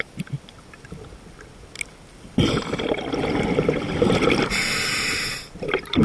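Scuba diver breathing through a regulator underwater: a few faint clicks, then exhaled bubbles from about two and a half seconds in, a steady hiss of an inhale for about a second, and a louder burst of exhaled bubbles near the end.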